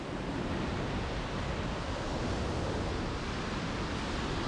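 Wind buffeting the microphone together with heavy rain: a dense, steady rushing noise with a deep rumble.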